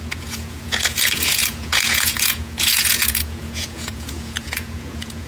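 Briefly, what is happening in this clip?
Small tumbled sugilite stones clicking and rattling against each other in a small cardboard box as it is tilted and turned, in several short spells of quick clicks.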